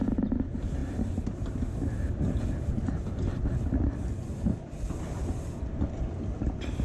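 Wind buffeting the microphone: a continuous uneven low rumble with surges of hiss.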